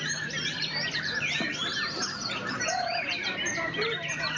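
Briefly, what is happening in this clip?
White-rumped shama (murai batu) singing: a dense, fast run of whistles, trills and chatter, mixed with the calls of other birds. A low steady hum sits underneath for much of the time.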